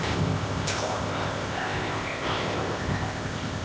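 Steady low background rumble of a noisy warehouse, with no distinct events.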